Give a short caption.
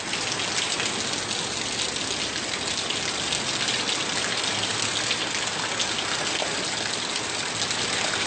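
Heavy rain pouring down steadily, a dense even hiss of rain on surfaces.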